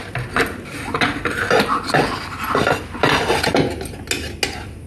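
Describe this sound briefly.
Metal idli mould plates and a utensil clinking and clattering irregularly as steamed idlis are demolded onto a plate.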